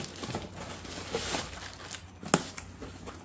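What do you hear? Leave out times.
Plastic air-column packing bags crinkling and rustling as they are handled and pushed into a cardboard box, with a few sharp knocks along the way.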